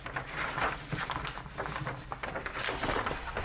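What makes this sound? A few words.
paper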